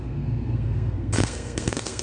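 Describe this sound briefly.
Electric arc welding crackle.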